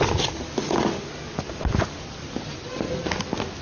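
A smartphone being lifted out of its cardboard box tray by hand: soft rustles, scrapes and small clicks of cardboard and phone, with one sharper knock a little before two seconds in.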